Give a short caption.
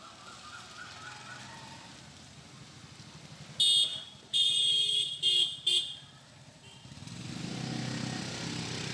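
A motor vehicle going by: an engine rumble builds.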